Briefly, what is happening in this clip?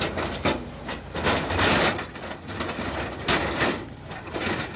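Diesel engines of heavy earthmoving machinery running.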